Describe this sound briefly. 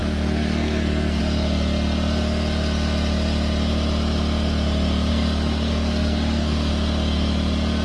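Firman W01785 2100-watt inverter generator running at a steady speed, its engine note holding even throughout.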